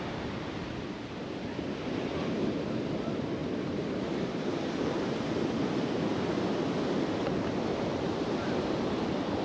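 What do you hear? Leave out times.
Ocean surf washing onto a sandy beach.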